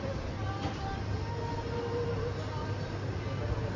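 Steady café machinery noise: a continuous rushing hum from the coffee bar's equipment, with faint voices beneath.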